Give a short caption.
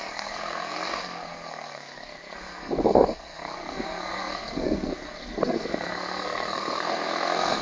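50 cc dirt pit bike engine revving up and easing off as it is ridden.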